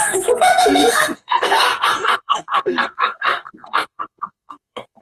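Several people laughing hard: a loud cackling outburst at first, then a run of short laugh pulses, a few a second, that fade away.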